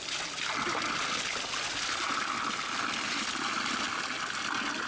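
Steady jet of water pouring from a pipe spout and splashing onto the ground, its splashing broken up as vegetables are rinsed by hand in the stream.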